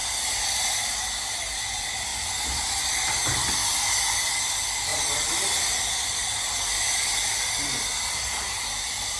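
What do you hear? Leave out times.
Upholstery-cleaning vacuum motor running with a steady whine.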